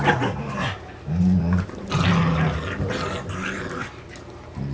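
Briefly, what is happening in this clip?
Dogs growling in play while tugging on a rope toy.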